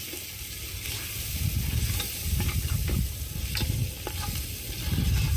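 Mutton, onions and spices sizzling as they fry in a three-legged cast-iron pot, stirred with a metal spoon that scrapes through the food and clicks against the pot a few times.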